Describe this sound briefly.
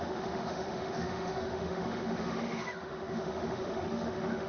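Class 50 diesel locomotive 50007 'Hercules' and two Colas Rail Class 56 diesels, all 16-cylinder engines, running as they move slowly past. The engines give a steady drone with a constant hum above it.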